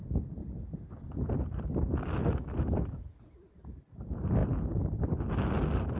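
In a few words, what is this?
horse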